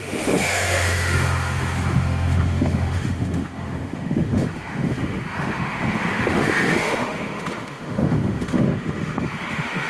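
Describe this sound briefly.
Cars passing on the road beside the bridge footpath.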